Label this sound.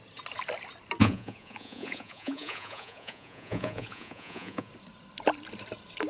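fish splashing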